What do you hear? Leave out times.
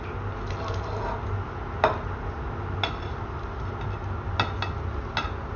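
A plastic spatula scraping and knocking against a porcelain plate as chopped vegetables are tipped into a stainless steel pot. There are several sharp clinks.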